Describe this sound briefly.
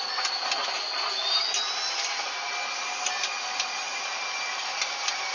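Metro train running.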